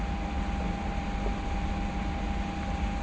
Railway tracks near the station at night. Dispatchers' negotiations. Passage of a freight train. Passage of a diesel locomotive.
Recorder: Tascam DR-40
Place: Omsk railway station.
Recorded at 2014-05-02.